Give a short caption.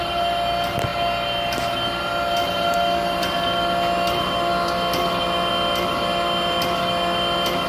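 Okamoto ACC 8-20 DX automatic surface grinder running.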